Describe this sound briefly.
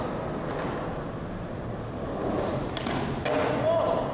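Skateboard wheels rolling on concrete, with about half a dozen sharp clacks of the board striking the concrete at intervals.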